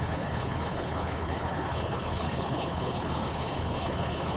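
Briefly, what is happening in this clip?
Fire ladder truck's engine running steadily at the scene: a constant low rumble with an even hiss over it.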